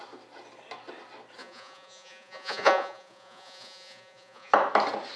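Workshop handling sounds on a wooden model airframe: faint rubbing and tapping, a sharp clack about two and a half seconds in, a short hiss after it, and a louder knock near four and a half seconds in.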